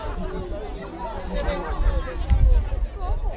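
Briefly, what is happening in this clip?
Chatter of several people talking at once, overlapping voices with no single speaker.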